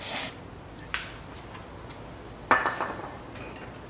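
A short hiss of an aerosol lubricant spray at the start, then a small click and, about two and a half seconds in, a sharp metallic clink with a brief ring, like a steel tool or socket being handled.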